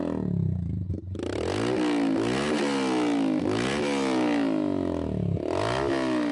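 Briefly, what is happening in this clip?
Motorcycle engine running through an Akrapovic-replica slip-on silencer with its dB killer removed, so the exhaust is unbaffled.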